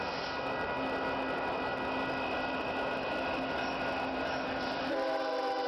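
Approaching Union Pacific stack train's locomotive air horn over loud, steady train noise. The full multi-note chord of the horn sounds again about four and a half seconds in.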